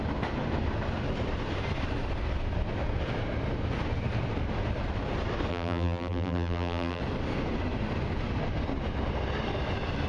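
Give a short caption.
Double-stack intermodal container well cars rolling past on steel wheels: a steady rumble and rattle of wheels on rail, with intermittent clickety-clack.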